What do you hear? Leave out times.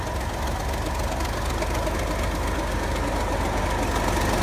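Class 37 diesel locomotive.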